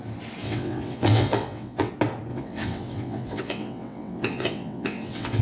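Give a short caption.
Scattered plastic clicks and knocks of a lid and jar being fitted onto a small electric blender.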